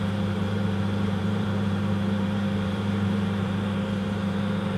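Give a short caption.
Microwave oven running with a steady low hum while it heats marshmallows on the turntable.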